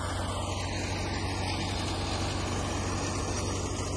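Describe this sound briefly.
Tractor-driven wheat thresher running steadily while threshing, a loud constant low drone under an even rushing noise as chaff and straw dust blow out of it.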